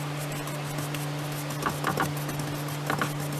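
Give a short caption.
A few short scratchy brush strokes and light knocks as finish is brushed onto a wooden bowl, over a steady low hum.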